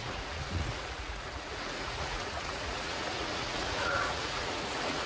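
Water splashing and swirling as African elephants wade and swim through a river close by, a steady rushing sound of churned water.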